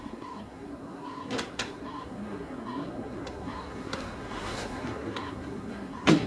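Hospital bedside patient monitor beeping, short high beeps repeating evenly. A few soft clicks early on and one sharp knock near the end.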